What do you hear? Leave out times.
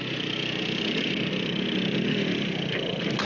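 A motorcycle engine running, its pitch rising and falling.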